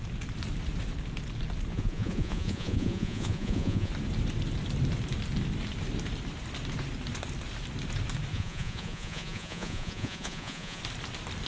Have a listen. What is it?
Soundscapes > Nature
Rain&rollingThunder thick-drops
Thick raindrops under leaves, getting more dense. In the background continuous rolling thunder. Recorded in the Cevennes.
Rain, Thunder